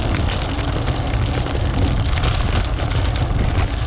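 Wind buffeting the camera's microphone while riding, a steady low rumble that flutters with the gusts.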